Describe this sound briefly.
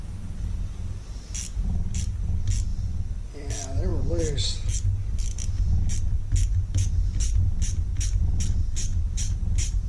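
Light clicks and taps of a small socket wrench working the stator bolts on a Mercury Thunderbolt 500 outboard.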